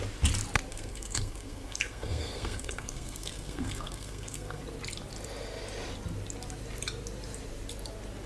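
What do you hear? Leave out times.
A person eating rice and curry by hand: close, irregular chewing and lip-smacking, with small wet clicks of the hand mixing rice on the plate.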